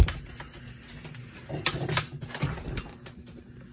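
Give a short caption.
Scattered knocks, clicks and rustling of things being handled and a handheld phone being jostled.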